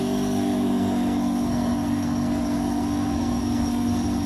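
Single-turbo LS-based 5.3 V8 of a jet boat running hard at a steady high speed, with a thin high whistle held over the engine note.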